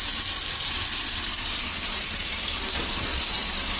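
A thin stream of water running steadily from a tall spout tap into a washbasin, falling onto the drain.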